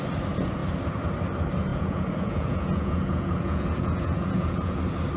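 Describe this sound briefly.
Freight train of covered hopper wagons rolling past behind a diesel locomotive: a steady rumble of steel wheels running on the rails.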